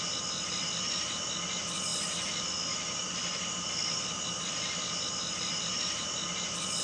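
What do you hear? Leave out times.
A steady drone of several held tones, high and low together.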